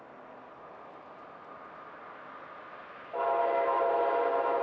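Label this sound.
train horn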